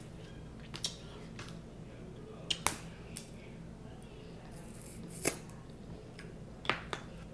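Boiled snow crab leg shells snapped and cracked apart by hand: a string of sharp cracks, about half a dozen, a second or two apart.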